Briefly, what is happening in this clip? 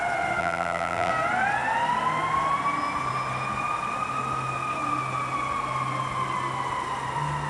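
Fire truck siren wailing in one slow cycle.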